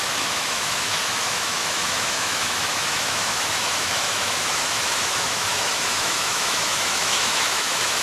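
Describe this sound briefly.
Waterfall rushing: a steady wash of falling water that slowly grows louder.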